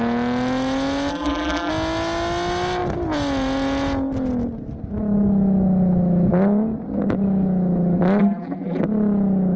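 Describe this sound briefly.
Nissan 370Z's 3.7-litre V6 through a Tomei Expreme Ti titanium exhaust.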